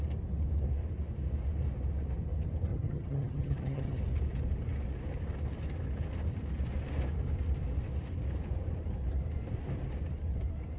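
A 600-horsepower snowplow truck's engine running hard under load, a steady low drone heard from inside the cab, as the front plow pushes through drifted snow. A rushing hiss of snow and wind swells past the middle.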